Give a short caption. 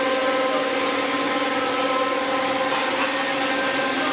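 Single-screw plastic pelletizing line (extruder with its motors and blower) running: a steady machine whine made of many evenly spaced tones over a noise bed.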